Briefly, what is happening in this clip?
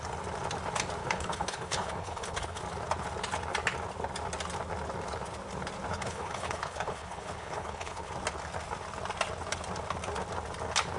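Wood fire crackling, with frequent irregular sharp pops and snaps over a steady soft hiss.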